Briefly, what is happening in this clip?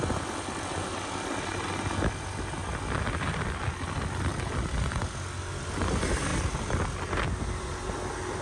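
A motor vehicle running along.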